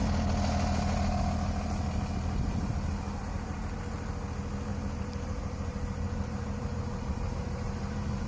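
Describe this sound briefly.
DAF LF 230 truck's four-cylinder PACCAR PX-5 diesel engine idling steadily.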